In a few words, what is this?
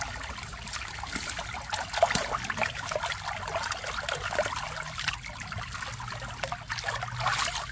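rooster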